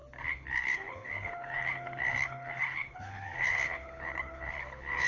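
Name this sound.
frog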